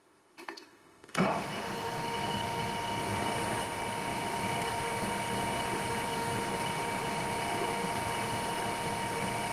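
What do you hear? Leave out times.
Milling machine spindle running with a gold TiN-coated end mill cutting a keyway in a round bar.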